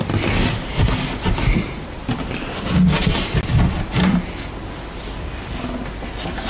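Scattered rustling and clicks, then a few soft knocks about three to four seconds in, as the back panel of a wooden speaker cabinet is lifted off.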